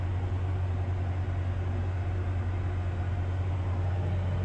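Large farm tractor's diesel engine running steadily under load, heard inside the cab, as the tractor pulls a chisel plow across the field. It is a constant low drone with no change in pitch.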